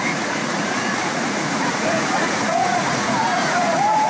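Whitewater rushing through the concrete channel of an artificial slalom course, a steady, loud churn of water. From about halfway through, short gurgling tones rise and fall over it.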